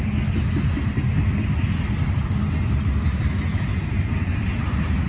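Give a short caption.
Freight train rolling past.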